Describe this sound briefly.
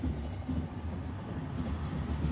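A train running past on the rails: a loud low rumble with wheel clatter.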